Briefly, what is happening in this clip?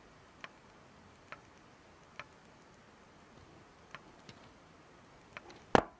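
Handling noise of a boxed camera package being turned and shown.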